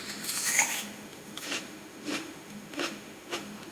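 A bite into a firm, crunchy nectarine, then chewing the mouthful with a few short, fainter crunches.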